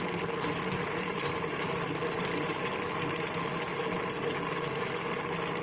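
Chickpea masala sizzling steadily in hot cooking oil in an aluminium pressure-cooker pot, as the water has almost cooked off and the oil has just gone in for frying (bhunai).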